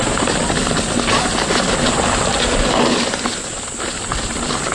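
Mountain bike ridden along a dirt forest trail: wind buffeting the microphone and tyres rumbling over the ground, with small clicks and rattles and a steady high hiss.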